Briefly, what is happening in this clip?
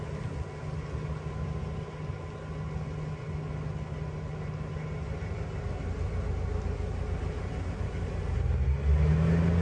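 1971 Ford fire truck's 361 cubic-inch V8 gas engine running steadily while it drives the truck's PTO water pump.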